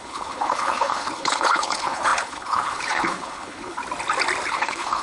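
Small splashes of water and rustling of reeds and grass at the water's edge, with a sharper splash about one and a half seconds in.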